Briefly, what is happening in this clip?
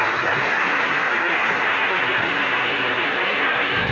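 Steady rushing of flowing river water.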